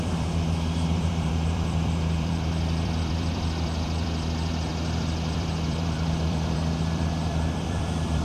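A steady low mechanical hum made of several constant tones, with a faint ticking high up repeating about three times a second.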